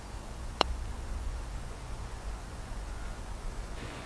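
A single sharp click of a putter striking a golf ball, about a second in, over a faint low rumble.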